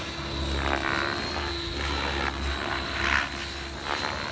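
Radio-controlled helicopter flying overhead, its rotors whirring with a steady high whine, swelling louder twice as the rotor load changes. Its flybarless controller's automatic rescue mode has just been triggered to level it and pull it up.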